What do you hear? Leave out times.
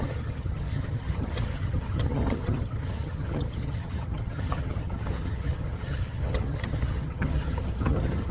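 Wind rumbling on the microphone while riding a mountain bike along a trail, with frequent short clicks and rattles from the bike over rough ground.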